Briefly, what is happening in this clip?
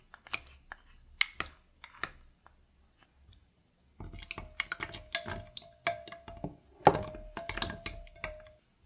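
A glass measuring jug handled on a table.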